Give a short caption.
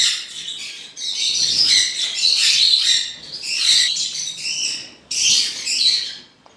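Green-cheeked conures chattering.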